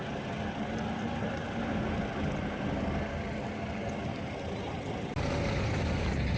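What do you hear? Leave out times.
Mitsubishi Pajero's engine running under load as the SUV crawls up a steep rocky slope, a steady low drone.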